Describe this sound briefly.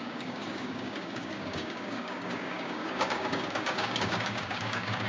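Model train running on layout track.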